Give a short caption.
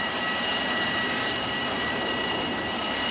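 Steady airport apron noise: a continuous roar with several high, steady whining tones from aircraft turbines and ground equipment running near the parked airliner.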